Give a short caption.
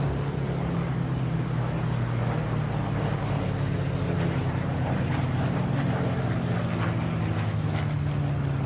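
Spitfire fighters' Rolls-Royce V12 piston engines droning as they fly past, the engine note sliding down in pitch several times as each aircraft goes by.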